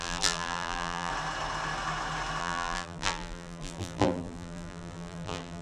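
Ryobi cordless caulking gun motor running steadily with a whine for about three seconds, driving two-part anchoring adhesive through a static mixing nozzle, then stopping. A few short clicks and a knock follow.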